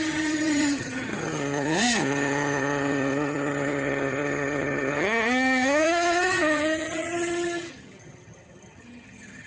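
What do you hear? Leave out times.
HPI Savage 25 nitro RC monster truck's small two-stroke glow engine revving up and down over and over as it is driven, its pitch climbing and falling with each burst of throttle. It runs loud for long stretches.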